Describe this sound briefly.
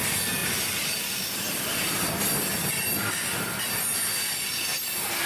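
Freight cars rolling past at close range, steel wheels squealing against the rails with clicking over the rail joints.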